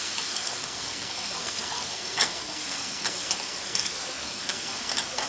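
Halved lobster sizzling on a hot flat steel griddle, with a steady hiss. Metal spatulas clink and scrape against the plate several times, loudest about two seconds in.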